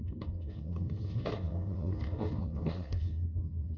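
Car engine and tyre noise heard inside the cabin while driving, a steady low rumble with a few faint clicks.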